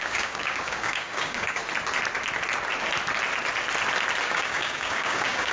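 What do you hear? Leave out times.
An audience of schoolchildren clapping, a long, steady round of applause that holds at an even level throughout.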